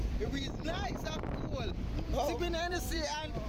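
People's voices talking in short stretches, over a steady low rumble of wind on the microphone.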